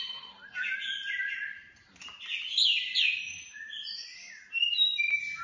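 White-rumped shama singing: a run of varied, loud whistled phrases, some gliding up or down in pitch, with short pauses between them.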